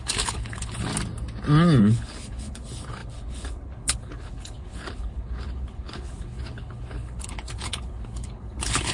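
A person chewing spicy Doritos tortilla chips with bean dip, many small crunches, with a short wavering hummed "mmm" of enjoyment about one and a half seconds in.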